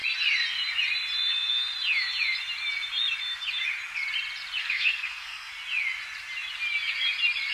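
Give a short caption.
Dawn chorus of many small birds singing at once: a dense, continuous tangle of short high chirps, trills and quick whistled glides over a faint even hiss.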